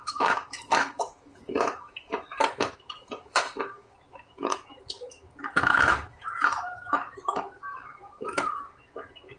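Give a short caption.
Close-up eating sounds: chewing with wet lip smacks and sharp crunchy clicks of bites, coming irregularly.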